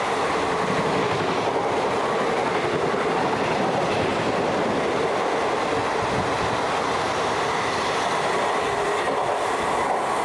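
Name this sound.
train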